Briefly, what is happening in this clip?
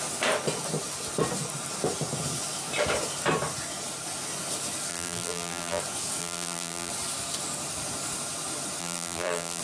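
Compressed-air paint spray gun hissing steadily while spraying black paint onto a sewing machine head, with a few knocks.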